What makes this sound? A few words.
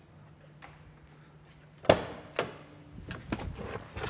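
car door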